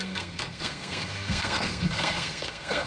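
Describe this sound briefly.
Handling noise: plastic bags rustling and irregular clicks and knocks as gloved hands lift out a white plastic bathroom scale.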